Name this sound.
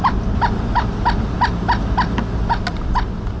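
woodpecker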